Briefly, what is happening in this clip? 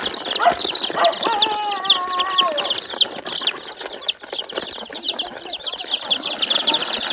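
A crowd of young chicken chicks peeping without pause, many high cheeps overlapping.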